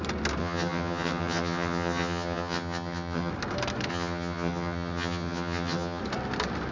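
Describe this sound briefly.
Heavy rain pelting a car's windshield and roof, heard from inside the moving car as a dense, steady patter of drops over a low steady rumble.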